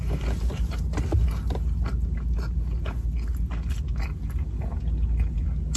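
Close-up chewing of a bite of Philly cheesesteak sub on a toasted roll: soft, irregular wet clicks and smacks of the mouth, with one short low thump about a second in, over a steady low hum.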